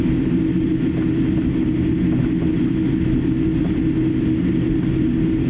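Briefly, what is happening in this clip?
Cabin noise of a Boeing 787-8 taxiing, its GEnx engines at taxi power: a steady hum with a strong, steady low tone, heard inside the cabin.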